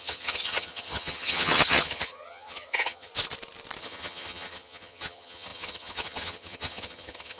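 Packaging being handled as a boxed toy RC helicopter is unpacked: the cardboard box and its tray rustled and crinkled, and a twist tie pulled off the helicopter. The irregular rustles and clicks are loudest about one and a half seconds in.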